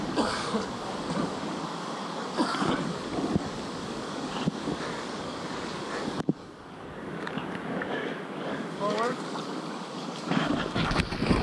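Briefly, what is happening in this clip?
River water rushing around a kayak, with splashes of paddle strokes and wind buffeting the microphone.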